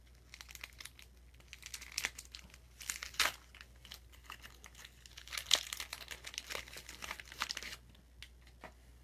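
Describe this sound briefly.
A 1992-93 Topps basketball card pack's wrapper being torn open by hand. Scattered light clicks of handling come first.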